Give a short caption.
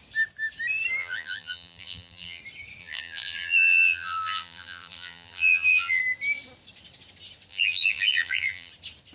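Bornean white-crowned shama singing.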